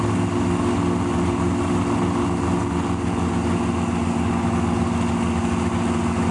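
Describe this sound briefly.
Two drag race cars idle at the starting line with a steady engine note.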